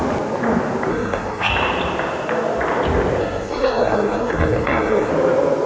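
Table tennis rally in a sports hall: the celluloid-type ball clicks off the rackets and bounces on the table about ten times, irregularly spaced, each click ringing in the hall.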